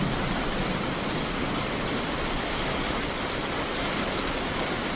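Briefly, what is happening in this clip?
Thunderstorm: steady rain falling, with low rolls of thunder rumbling up several times.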